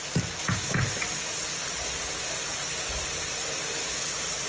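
Mushrooms and onions sizzling in a frying pan, a steady hiss, with a few short knocks in the first second or so.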